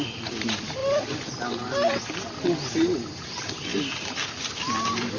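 Young macaques giving short rising squeaks, over low, indistinct voices talking throughout.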